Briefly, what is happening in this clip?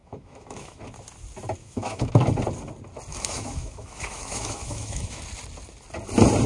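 Dry sticks and pine needles rustling and crackling as gloved hands gather them up off the forest floor, with irregular louder knocks as sticks are handled.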